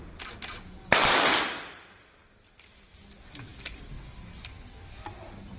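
A .22 sport pistol shot about a second in: a sharp crack that dies away over about half a second. A few fainter clicks or distant shots come before and after it.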